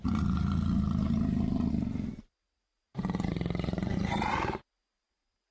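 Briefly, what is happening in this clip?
Leopard growling.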